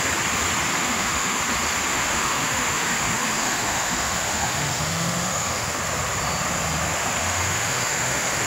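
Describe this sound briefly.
Steady outdoor rushing hiss, like wind on the microphone, with a thin, faint high-pitched tone above it.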